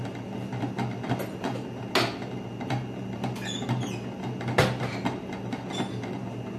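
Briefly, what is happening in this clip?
Covered pot of noodle soup simmering on the stove under a glass lid, with a steady low hum and scattered sharp clicks and knocks.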